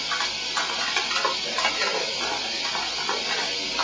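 A papillon's claws clicking on a hard floor as it steps and turns, a few light, irregular ticks a second.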